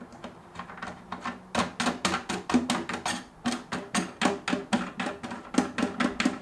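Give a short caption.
Faucet mounting nuts being screwed by hand onto the shanks under a stainless steel sink.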